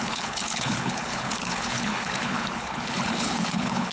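Manual feed auger of a household anaerobic digester being turned, the wet slurry in the hopper sloshing and gurgling as food waste is drawn down, with scattered clicks and knocks.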